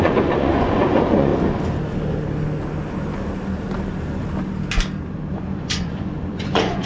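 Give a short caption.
Engine running steadily in the background.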